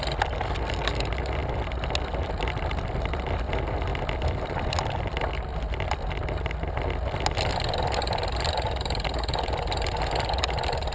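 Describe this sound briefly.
Steady wind rushing and rumbling over the microphone of a handlebar-mounted camera on a road bicycle while riding.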